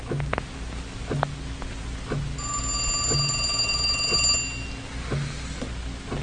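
An old-style telephone bell ringing once, a fast metallic trill lasting about two seconds, starting about two and a half seconds in.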